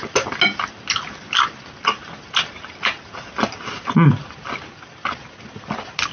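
Close-up wet chewing of soft boiled pelmeni in sour-cream sauce: a string of small mouth clicks and smacks, about two a second. A brief hummed vocal sound comes partway through.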